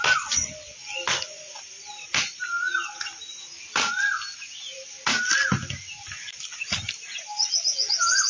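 A curved chopper (katari) strikes into the fibrous stalk of a bunch of palmyra palm fruits, cutting the fruits loose: about seven sharp chops at uneven intervals, roughly a second apart. Between the chops a bird repeats a short rising-and-falling whistle, and a high trill comes near the end.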